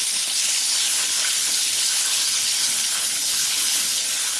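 Sauce-coated chicken nuggets and green onion sizzling in a frying pan over a gas flame as the pan is tossed: a steady hiss.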